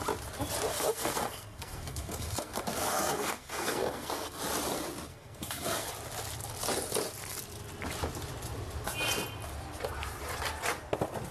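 A polystyrene foam packing box being opened by hand: the foam lid scraping and squeaking against the box, with packing tape and plastic wrapping crackling as they are pulled away. A steady low hum runs underneath.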